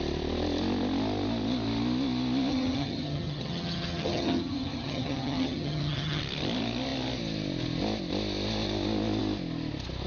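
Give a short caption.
Suzuki RM-Z450's single-cylinder four-stroke engine, heard from the rider's helmet, revving up hard and dropping back over and over as the throttle is opened and closed.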